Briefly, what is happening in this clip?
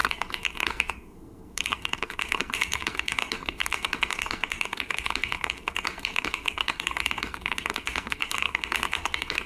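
Continuous fast typing on a custom mechanical keyboard, an OwLabs Jelly Epoch with broken-in Hyperglide MX Black linear switches lubed with Krytox 205g0 on a POM plate, with GMK keycaps. A dense stream of keystrokes.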